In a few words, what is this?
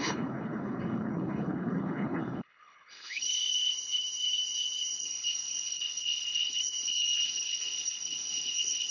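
router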